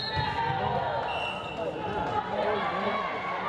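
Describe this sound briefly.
Indoor volleyball rally: a volleyball being struck and hitting the court again and again, with players and spectators shouting and short high squeaks scattered through, echoing in a large sports hall.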